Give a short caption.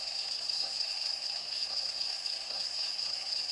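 Crickets trilling in a steady night chorus: a high, fast-pulsing trill that never lets up, with a few fainter steady tones beneath it.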